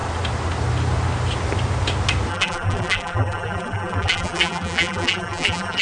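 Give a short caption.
Irregular small sharp clicks and taps as a metal capstan wrench turns a wooden capstan in its hole in a wooden beam, winding the pendulum line, over a steady low hum.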